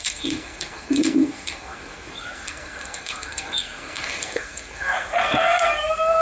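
A rooster crowing faintly near the end, one call about two seconds long that rises slightly in pitch. Before it come scattered light clicks and soft taps.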